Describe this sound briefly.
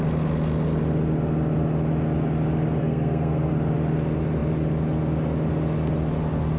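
Chainsaw cutting through a Canary Island pine limb, its pitch rising and falling as it loads in the cut.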